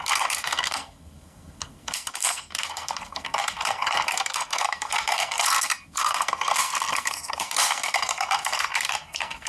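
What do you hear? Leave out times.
Small plastic toy garbage trucks handled in a cardboard box: stretches of rapid clicking and rattling from their plastic parts and wheels, broken by short pauses.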